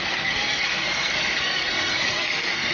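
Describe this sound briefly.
Band sawmill running steadily, its blade cutting lengthwise through a teak beam: a continuous hiss of the cut under a steady high tone from the blade and machine.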